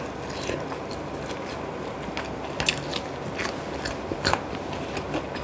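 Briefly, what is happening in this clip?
Close-miked eating of sauce-coated spicy fried chicken: biting and chewing, with pieces pulled apart by hand. Many small sharp crackles and clicks come throughout.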